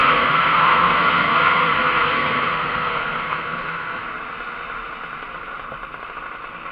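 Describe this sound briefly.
Kawasaki KMX 125's two-stroke single-cylinder engine running under way across rough ground.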